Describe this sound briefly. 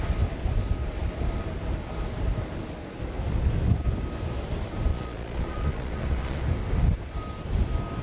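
Distant jet-engine rumble from a Boeing 767 moving along the runway, with uneven low buffeting.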